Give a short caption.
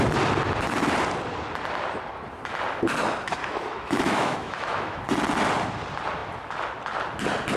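Battle-reenactment gunfire from blank-firing rifles and machine guns: a steady exchange of shots and rapid bursts.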